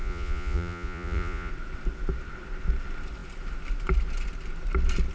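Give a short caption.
Specialized Demo 8 downhill mountain bike riding down a dirt forest trail: steady tyre and trail rumble with the rattle of the bike over bumps.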